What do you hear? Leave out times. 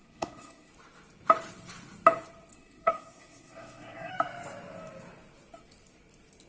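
A metal spoon taps and scrapes cooked vegetables into a stainless-steel mixer-grinder jar, giving a string of short ringing clinks on the steel.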